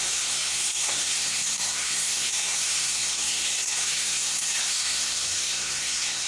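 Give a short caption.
Tomato wedges frying in hot mustard oil in a stainless steel kadai, a steady sizzling hiss. A few sharp clinks and scrapes come from a spatula stirring them.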